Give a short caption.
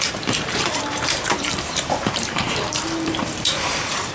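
Close-up eating sounds: chewing and mouth noises, with many small clicks and scrapes of fingers mixing rice on a steel plate.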